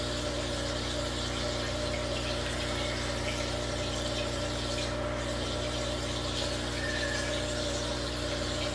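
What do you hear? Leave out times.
A turtle tank's filter pump running: a steady hum with a faint wash of moving water. A few faint, short high chirps sound now and then.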